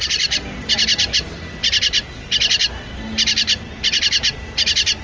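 Fledgling songbird begging for food: short runs of rapid, high chirps, repeated about every three-quarters of a second.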